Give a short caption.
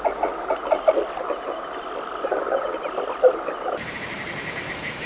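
White-faced owl calling in a run of short, low, irregular notes.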